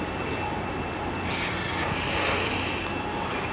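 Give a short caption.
Low, steady engine drone of a large container ship passing close, with a rough rushing noise over it.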